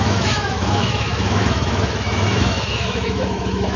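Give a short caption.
An engine running at a steady low hum, with faint voices in the background.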